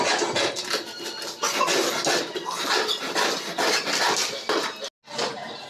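A large knife blade chopping a small piece of wood held on a bucket rim, cutting a wooden wedge: sharp knocks about three a second that stop abruptly about five seconds in.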